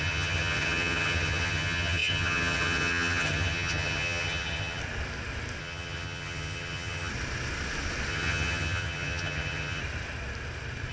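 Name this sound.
motorcycle engine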